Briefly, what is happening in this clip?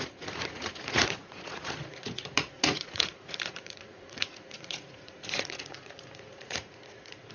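Grey plastic courier mailer bag crinkling and rustling as it is cut open with scissors and pulled apart by hand, with many irregular small crackles.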